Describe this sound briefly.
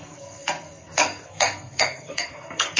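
Steel kitchen knife clicking against a ceramic plate as it cuts down through a soft cake: a quick run of about seven sharp clicks.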